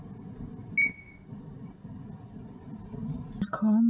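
Low steady room hum with a single short, high-pitched ping about a second in that fades quickly; a man's voice starts just before the end.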